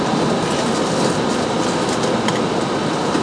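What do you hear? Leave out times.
Steady vehicle running noise, like a cab on the move, heaviest in the low end.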